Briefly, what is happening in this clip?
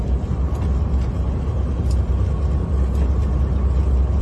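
Semi truck driving on a snow-covered road on tire chains, heard from inside the cab: a steady, loud low rumble of engine and road noise.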